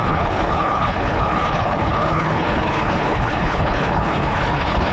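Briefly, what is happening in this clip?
Heavy construction equipment engines running steadily.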